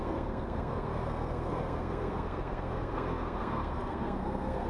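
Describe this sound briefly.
Go-kart engine running hard, heard from the kart itself, its pitch rising and falling as the driver accelerates out of corners and lifts off for the next.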